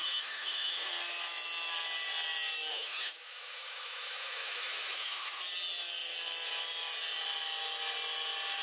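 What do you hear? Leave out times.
Angle grinder with a 4½-inch cut-off wheel grinding through the sheet-metal welds of a radiator support in three long passes, briefly easing off between them.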